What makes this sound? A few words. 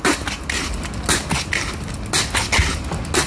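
footsteps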